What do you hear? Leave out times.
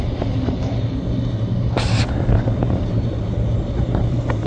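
Quad outboard motors on a center-console boat running steadily at cruising speed as it passes, a continuous low drone.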